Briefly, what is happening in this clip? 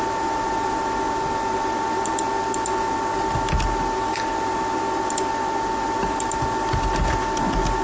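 Typing on a computer keyboard.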